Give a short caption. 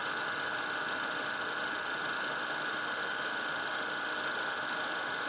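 Steady cockpit noise of a Cessna Citation twin-turbofan business jet on final approach: constant engine whine with a high, steady tone over rushing airflow.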